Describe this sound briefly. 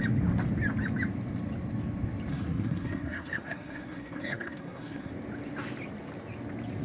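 Domestic ducks calling in short quacks and splashing as they bathe in a tub of water.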